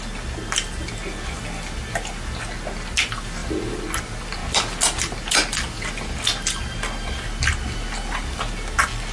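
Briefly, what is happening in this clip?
A person chewing food close to the microphone.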